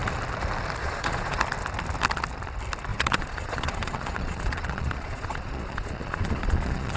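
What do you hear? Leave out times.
Small plastic wheels of a toy trailer, towed by a radio-controlled toy car, rolling over coarse asphalt: a continuous crackling rattle with scattered sharp clicks, picked up through a camera mounted on the trailer.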